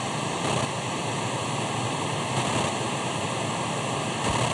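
Analog television static: a steady white-noise hiss that fades down in the last second.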